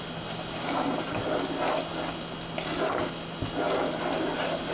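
A spoon stirring thick Parmesan cheese sauce in an enamel saucepan: a string of irregular wet scraping strokes as the sauce thickens.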